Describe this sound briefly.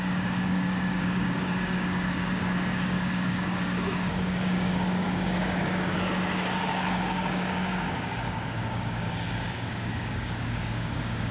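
Heavy diesel engines of mobile cranes running steadily under load.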